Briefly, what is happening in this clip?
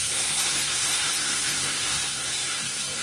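Hot rice starch water poured into a karahi of hot oil and browned onion, garlic and chilli, hissing and sizzling loudly the instant it hits.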